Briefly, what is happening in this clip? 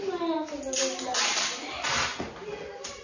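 Children's voices talking, with a few short handling clicks between the words.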